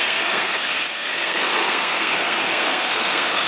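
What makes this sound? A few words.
jet engine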